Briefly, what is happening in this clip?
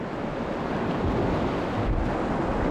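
Rushing whitewater of a small river's rapids, heard from a kayak paddling down through them, a steady roar of churning water. Occasional low thumps of buffeting hit the microphone.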